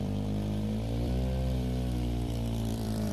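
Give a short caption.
A large vintage two-man chainsaw running under load through a thick log, its low engine note dipping and recovering.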